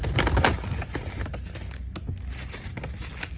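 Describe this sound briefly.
Paper bags and a small plastic bag of red foam beads being handled, crinkling and rustling in irregular bursts with a few sharp clicks.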